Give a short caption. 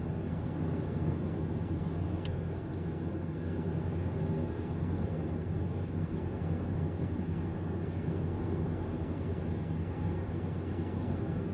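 Steady low drone of a car's engine and tyre noise heard inside the cabin while driving at road speed.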